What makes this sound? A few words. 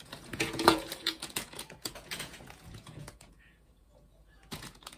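plastic wrapping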